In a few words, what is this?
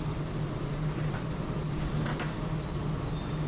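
cricket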